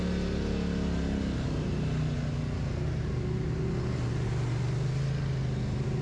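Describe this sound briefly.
Polaris ATV engine running steadily under moderate throttle while riding, heard close up from the handlebars, with tyre and trail noise over it.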